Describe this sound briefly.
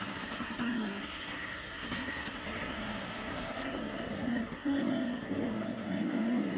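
Dirt bike engine running under throttle on a rough trail.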